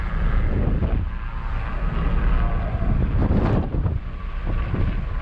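A steady engine drone mixed with wind rumbling on the microphone, with a brief louder swell about three and a half seconds in.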